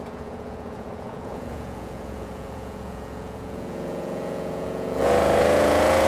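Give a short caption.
Cammed LS V8 of a single-cab Chevrolet Silverado, heard from inside the cab with long-tube headers and the exhaust cutout valve closed. It drones at a light cruise.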